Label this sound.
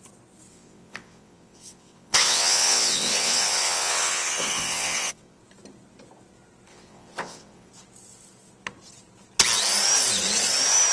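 biscuit joiner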